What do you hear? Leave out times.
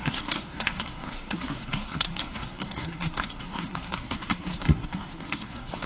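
Wire whisk beating a thick honey-garlic sauce in a plastic tub: a fast, irregular clicking and tapping of the wires against the container, with a few louder knocks.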